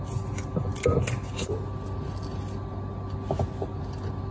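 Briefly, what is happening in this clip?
Scattered small clicks and rustles of hands working the foil and wire cage off the neck of a champagne bottle and wrapping the bottle in a cloth towel.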